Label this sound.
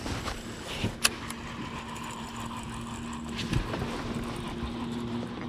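trolling motor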